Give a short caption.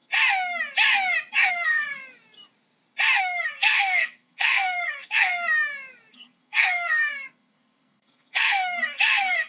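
Jackal yelping.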